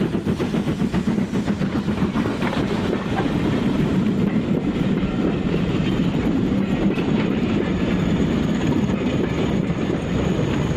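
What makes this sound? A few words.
steam train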